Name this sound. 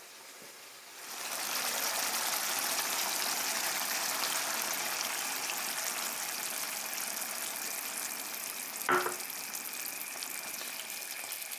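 frying pan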